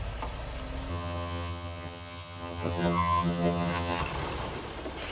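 Heavy diesel earthmoving machinery running with a steady low rumble. A little past the middle comes a louder burst of metal clanks with a brief squeal.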